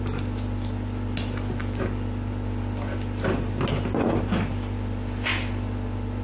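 Small clicks and light plastic-and-metal clatter of a battery being handled and connected to a toy's sound circuit board. The busiest clatter is about four seconds in, with a couple of single sharper ticks after it, over a steady low hum.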